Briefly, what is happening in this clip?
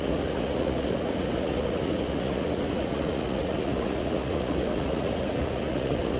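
Steady rushing of a rocky jungle stream tumbling over a small cascade, a loud even roar of white water.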